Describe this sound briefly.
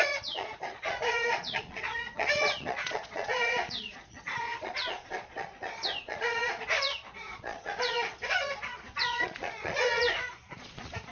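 Chickens clucking and calling, a continuous stream of short calls, many of them sliding down in pitch.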